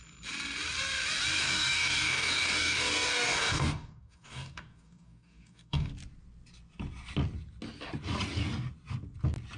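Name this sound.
cordless drill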